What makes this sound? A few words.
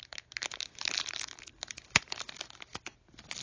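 plastic wrapping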